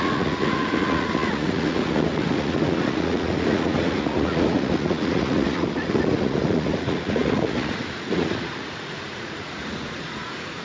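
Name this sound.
ocean waves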